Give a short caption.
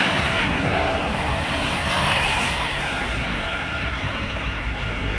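Road traffic on wet pavement.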